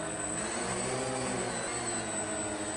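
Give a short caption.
Electric motors and propellers of a Pixhawk-controlled VTOL tail-sitter flying wing hovering in multicopter mode.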